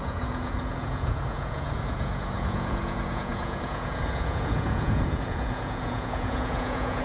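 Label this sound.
truck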